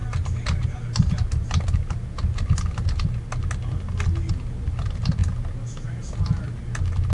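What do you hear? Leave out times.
Typing on a computer keyboard: irregular runs of quick key clicks over a steady low hum.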